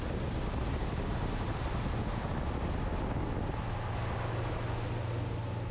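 Outboard-powered boat running at speed across open water: wind rushing over the microphone and water hissing from the wake, with a steady low engine drone coming through about two-thirds of the way in.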